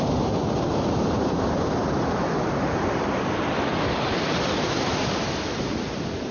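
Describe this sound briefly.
Ocean surf crashing on a beach.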